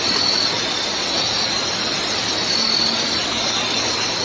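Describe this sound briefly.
Insects chirping in a steady high trill, with short runs of quicker chirps now and then, over a faint background hiss.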